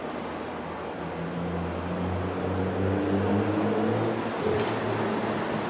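Subway train running on elevated track, its motors whining in several tones that climb in steps as it accelerates, over a steady rumble that grows louder about three seconds in.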